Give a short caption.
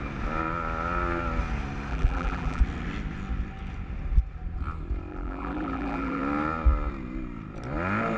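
250 motocross bike engine at race pace, its pitch rising and falling over and over as it accelerates, shifts and rolls off through the turns. Frequent short low thumps run under it, picked up on the helmet camera.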